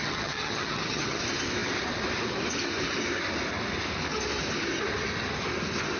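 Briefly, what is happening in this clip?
Freight train cars rolling steadily past at close range, a continuous rumble of steel wheels on rail with a few faint, short high clicks and squeaks scattered through it.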